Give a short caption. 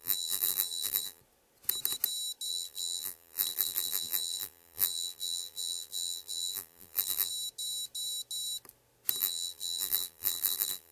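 Piezo buzzer on an IchigoJam microcomputer board sending Morse code as a high-pitched beep. The tone is keyed from a tactile switch: holding it sends dashes automatically and dots are tapped by hand, giving groups of short and long beeps with short gaps. Each beep starts and stops with a click.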